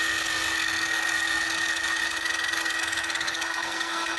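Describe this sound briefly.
Plunge router running steadily at high speed while freehand-routing a shallow slot in wood, with two brief dips in the motor's note.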